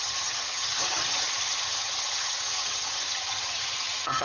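Freshly added sliced mushrooms, capsicum and green peas sizzling steadily in hot oil in a non-stick kadai, with a short scrape about half a second in and another near the end.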